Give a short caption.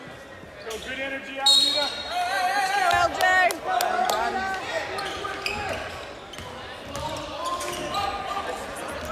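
Basketball being dribbled on a hardwood gym floor amid shouting voices of players and spectators, all echoing in a large gym.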